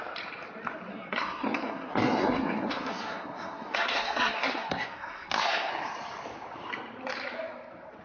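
Hockey goalie practice on ice: sharp knocks and thuds of pucks and sticks striking pads and equipment, several close together about four and a half to five and a half seconds in, between stretches of scraping noise.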